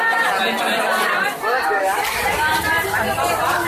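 Several young people chattering and talking over one another, with a low rumble coming in about halfway through.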